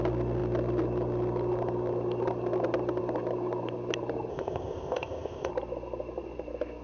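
Steady hum and water churn of aquarium pump equipment heard through a submerged camera. From about halfway, scattered sharp clicks and ticks come more often while the hum eases slightly.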